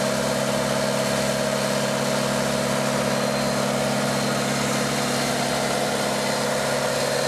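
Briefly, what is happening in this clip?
Diesel engine of a 1967 Caterpillar 955K crawler loader running steadily.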